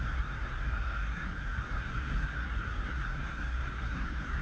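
Motorcycle at highway speed: a steady rush of wind over the microphone, with the engine running underneath.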